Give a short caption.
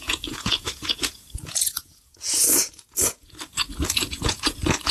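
A person chewing mouthfuls of spicy hot pot ingredients such as tofu skin, greens and cilantro, close to the microphone: wet crunching and chewing that goes on steadily with a few short pauses.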